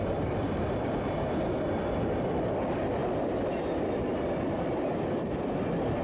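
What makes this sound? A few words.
freight train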